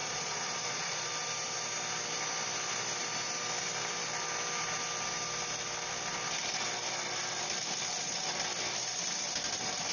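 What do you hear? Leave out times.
Table saw spinning a wooden bowl blank while a jig-mounted router cuts into it: a loud, steady power-tool whine with cutting noise.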